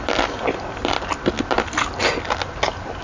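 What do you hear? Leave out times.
Close-miked chewing of crispy lechon belly and cucumber sticks: irregular sharp crunches all through.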